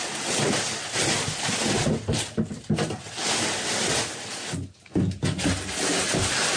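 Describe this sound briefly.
Plastic wrapping on a roll-packed mattress rustling and crinkling as the mattress is unrolled and spread out on a wooden bed frame, with irregular knocks and bumps of handling.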